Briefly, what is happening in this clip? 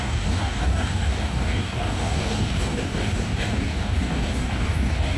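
Freight cars (flatcars loaded with waste containers) rolling past at close range: a steady rumble of steel wheels on the rails.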